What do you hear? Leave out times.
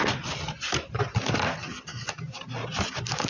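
Cardboard boxes and plastic packaging being handled and rummaged through.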